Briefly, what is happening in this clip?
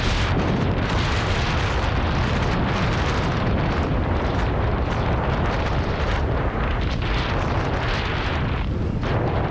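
Airflow buffeting the camera microphone during a descent under an open parachute canopy: a loud, steady rumble.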